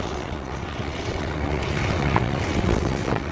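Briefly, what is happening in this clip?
Car engine running with wind and road noise from inside the cabin as the car tows a sled over snow.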